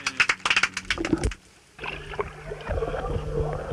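Rapid clicks and knocks, a brief near-quiet gap about one and a half seconds in, then a boat's engine humming steadily.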